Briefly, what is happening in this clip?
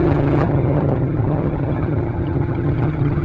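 Honda NC700's 670 cc parallel-twin engine running as the motorcycle rides slowly over a rough dirt track.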